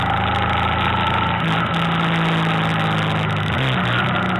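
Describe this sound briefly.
Motor vehicle engine running steadily while cruising along a road, with small shifts in pitch.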